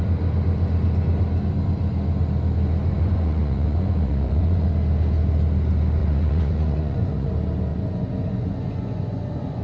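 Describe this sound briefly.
Scania L94UB bus's diesel engine and driveline heard from inside the passenger cabin while under way: a whine climbs in pitch.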